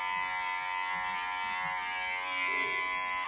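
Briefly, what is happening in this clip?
Electric hair clippers switched on and buzzing steadily as they cut hair at the side of the head.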